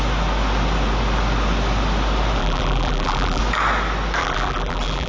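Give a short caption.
Table tennis ball clicking off the rackets and table in quick exchanges.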